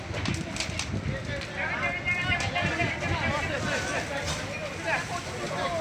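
A house fire burning with crackling and popping, with people's voices calling out over it.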